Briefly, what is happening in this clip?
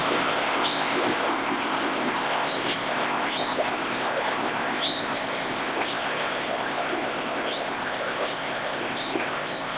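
Shallow rocky stream running steadily, with a small bird giving short high chirps again and again.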